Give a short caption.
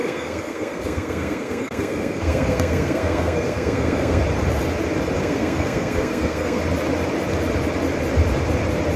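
Graphite pencil scratching over paper while shading, over a steady low rumble.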